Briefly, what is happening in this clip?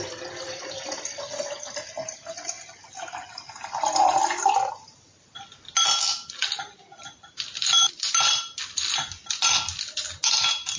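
Liquid poured into a glass pitcher in two long pours.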